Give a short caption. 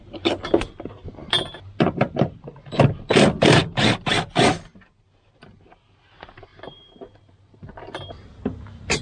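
Hand work on a car's interior: clicks and knocks of the plastic door-sill trim being popped off with a screwdriver.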